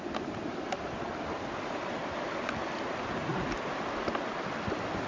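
Steady rush of a shallow river running over gravel, with a few faint ticks.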